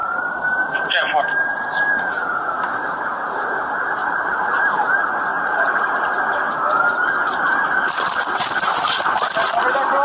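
Police siren wailing: a slow rise in pitch, a hold, a fall, then another rise. A burst of rustling noise is heard near the end.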